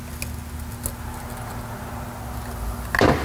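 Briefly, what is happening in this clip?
A few faint metal clicks.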